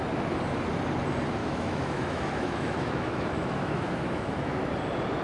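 Steady low rumble of the car ferry Kriti I's diesel engines as the ship moves past, under a constant noisy hiss.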